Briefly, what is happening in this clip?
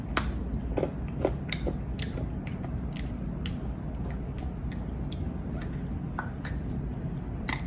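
A child licking and nibbling a dalgona sugar-toffee lollipop.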